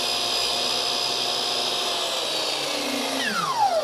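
Chop saw motor running at full speed with a steady whine, then released about three seconds in, its pitch falling as the blade spins down.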